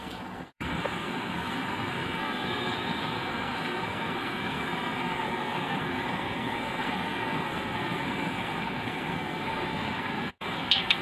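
LPG gas burner running on high under a wok of heated frying oil, a steady rushing flame noise. It breaks off abruptly twice, about half a second in and near the end.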